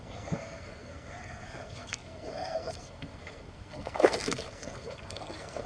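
A hooked largemouth bass splashing at the water's surface beside a small boat as it is reeled in, with one louder splash about four seconds in over soft water sounds.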